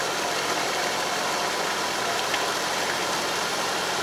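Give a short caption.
Tractor engine running steadily as it pulls a Kobashi 3 m drive harrow puddling a flooded rice paddy, the harrow churning the mud and water.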